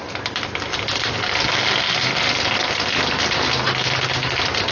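Cumin seeds sizzling and crackling in hot oil in a kadhai, a dense patter of tiny pops that grows a little louder about one and a half seconds in. The crackle is the sign that the oil is hot enough and the cumin is tempering.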